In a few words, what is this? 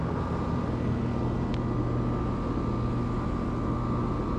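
heat pump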